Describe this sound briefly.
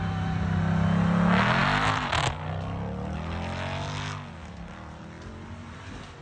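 Ram TRX's supercharged 6.2-litre V8 running and revving, its note rising and falling, with a higher whine following the revs.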